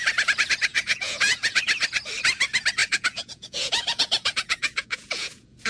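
Rapid chicken-like clucking and cackling in quick pulses, a short pause, more clucking, then a drawn-out squawk that rises and falls near the end.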